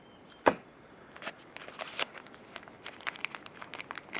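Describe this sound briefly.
Foil wrapper of a Topps 2008 Series 2 baseball card pack crinkling and crackling in the hands as it is opened.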